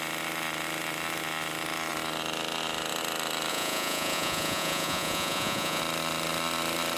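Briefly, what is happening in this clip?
Picco .40 Skyward two-stroke model airplane glow engine running steadily and loudly with an even, high buzz. It is being run on nitro fuel to get the oil circulating.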